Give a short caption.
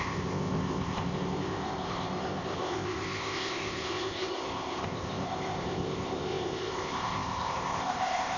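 Dirt-track race car engine at racing speed, heard from inside the car.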